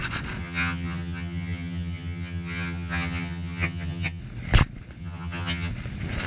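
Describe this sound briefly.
Motorcycle engine idling with a steady low rumble.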